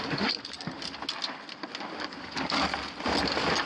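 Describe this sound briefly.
Irregular scuffing, scraping and crunching as a person clambers over loose rock and gravel in a tight rock passage, with clothing and pack rubbing against the rock, plus scattered clicks and knocks.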